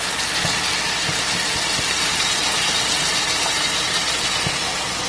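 Pork chop frying in oil in a stainless steel pan: a steady sizzle with a few faint pops.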